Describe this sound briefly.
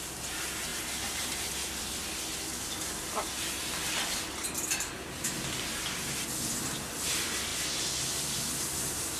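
Water spraying in a steady hiss, as when bathing dogs.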